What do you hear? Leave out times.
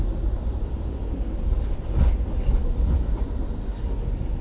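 Passenger train coach running along the track, heard from inside: a steady low rumble of the car rolling on the rails.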